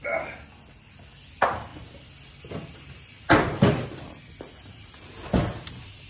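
Sharp knocks and clunks of fork parts being handled and set down on a workbench during front fork disassembly: four distinct knocks, the loudest a quick pair near the middle.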